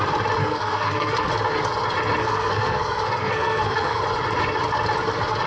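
KitchenAid stand mixer's motor running steadily on low, beating cream cheese in a stainless steel bowl.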